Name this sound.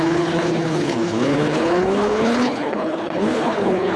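car engine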